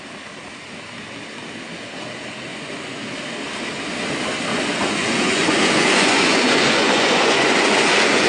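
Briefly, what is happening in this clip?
Polish ED72 electric multiple unit arriving along the platform.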